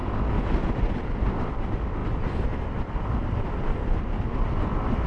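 A motorcycle riding along the road: steady rush of wind and road noise with the engine running underneath.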